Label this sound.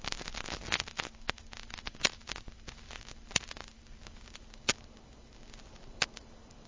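static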